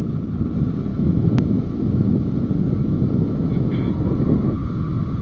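Motorcycle running at road speed, a steady engine and wind rumble heard from on the moving bike.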